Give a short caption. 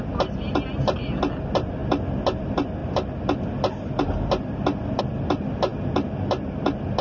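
Truck driving, heard from the cab: a steady low engine and road rumble.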